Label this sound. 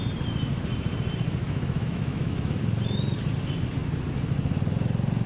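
motorcycle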